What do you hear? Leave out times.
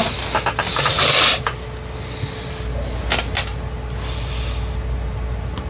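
Small handling sounds from tweezers and a soldering iron working a receiver wire onto a flight-controller pad.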